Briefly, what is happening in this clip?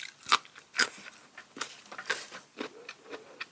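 A person chewing crunchy food close to the microphone.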